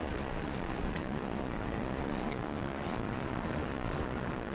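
Steady rushing noise of wind and sea water over the microphone, with a few faint ticks.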